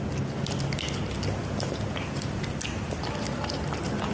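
A cat chewing and biting chunks of wet cat food from a plastic tub, with irregular short wet clicks and smacks.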